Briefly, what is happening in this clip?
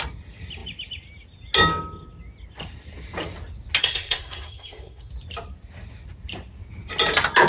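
Hand tools clanking and clicking on metal while belts are fitted to a tractor's fan and generator pulleys.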